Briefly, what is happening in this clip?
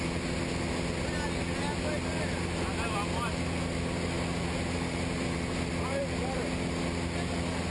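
Piston engine and propeller of a small single-engine plane droning steadily, heard from inside the cabin, with faint voices under it.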